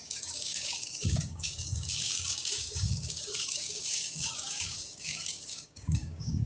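Clear plastic bag crinkling and rustling as a pair of headphones is worked out of it by hand, with a few dull handling bumps. The crinkling stops about six seconds in.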